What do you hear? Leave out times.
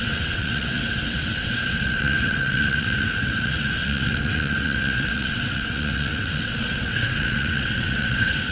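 Can-Am Outlander 400 ATV riding at a steady speed on a gravel track: the engine and drive hold a steady note over a low rumble of tyres and wind.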